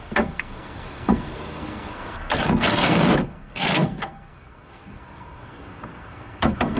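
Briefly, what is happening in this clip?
Cordless drill/driver driving fasteners into a pickup's bed rail trim in short bursts.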